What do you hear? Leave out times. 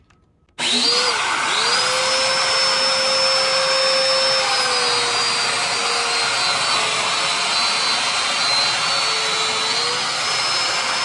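Festool Domino joiner motor starting with a rising whine, together with the rush of its dust extraction.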